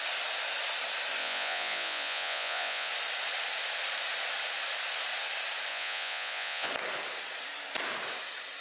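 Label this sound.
firework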